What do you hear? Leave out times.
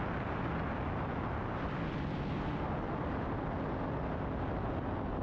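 Sea-Doo personal watercraft under way at a steady cruise: a loud, even rush of wind and water over a low engine hum that shifts a little in pitch now and then.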